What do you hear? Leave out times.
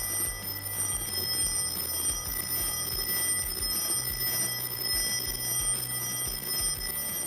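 Twin metal bell domes of a telephone ringer ringing continuously, rattled very fast by the vibrating rubber diaphragm of an aquarium air pump rigged to them.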